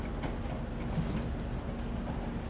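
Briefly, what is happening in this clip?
Excavator working a pile of flood debris.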